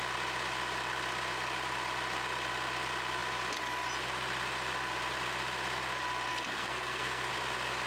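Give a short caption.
Kubota B7800 tractor's three-cylinder diesel engine running at a steady speed while the backhoe's hydraulics are worked. A few steady whining tones sit above the engine note.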